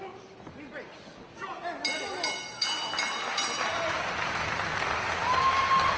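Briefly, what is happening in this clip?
Cageside crowd in a gym hall shouting and yelling, many voices overlapping through an MMA bout.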